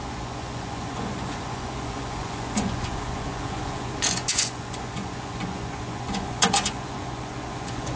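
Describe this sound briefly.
Irregular metal clicks and clanks, some in quick clusters, as a blocker plate and thermostat bracket are handled and fitted into an air machine's sheet-steel enclosure, over a steady hum.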